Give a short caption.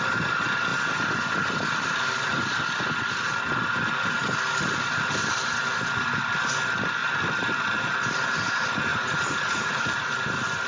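Wood lathe running steadily, its motor giving a constant high whine over a steady rushing noise.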